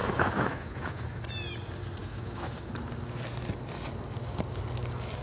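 Steady, high-pitched insect chorus, constant and unbroken, with a few faint footsteps on gravel.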